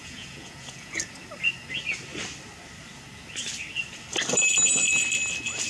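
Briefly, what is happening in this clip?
White-breasted waterhen calling.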